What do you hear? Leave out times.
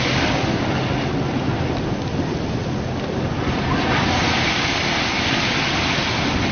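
A man-made geyser's water jet spouting from a rock formation.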